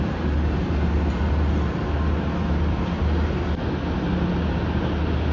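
Distant jet engines of a Boeing 737 airliner on the runway: a steady rumble, strongest in the low end, with a faint hiss above it.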